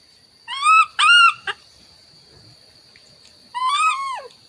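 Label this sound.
monkey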